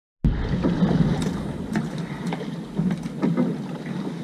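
Silence for the first half second, then the sound on a fishing boat's deck at sea: steady wind and water noise with a few light knocks scattered through it.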